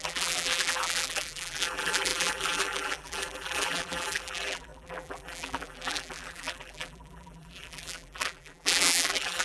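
Newsprint pages being crumpled by hand into loose balls and pushed into a metal charcoal chimney starter: a dense crinkling and crackling of paper. It thins out to scattered rustles midway, then picks up loudly again near the end.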